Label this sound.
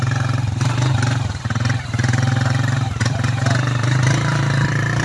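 motorcycle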